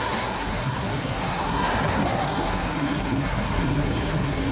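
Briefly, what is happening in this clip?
Highway traffic passing close by: semi trucks and cars going past one after another, with a continuous rush of tyre and engine noise and a pitch that rises and falls with each pass.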